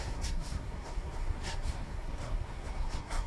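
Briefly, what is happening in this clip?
Black marker writing on spiral-notebook paper: a run of short, faint strokes at an uneven pace as words are written out.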